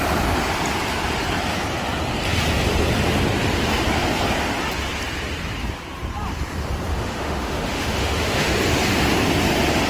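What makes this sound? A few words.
sea waves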